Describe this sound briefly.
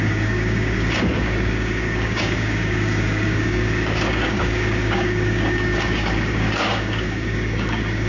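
Yanmar mini excavator's diesel engine running steadily, with about ten sharp wooden knocks scattered through as its grapple strikes and grips logs.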